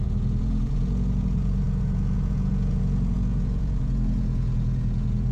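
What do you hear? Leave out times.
Ostrówek hydraulic excavator's diesel engine running steadily, its pitch rising and falling under hydraulic load as the crocodile grapple works a tangled pile of uprooted branches.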